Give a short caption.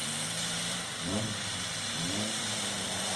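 An off-road 4x4's engine revved in quick repeated bursts.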